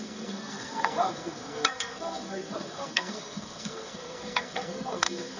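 Bracken and kimchi sizzling on a hot cast-iron cauldron-lid (sotttukkeong) griddle. Steel tongs clack sharply against the steel bowl and griddle about half a dozen times, several in quick succession near the end.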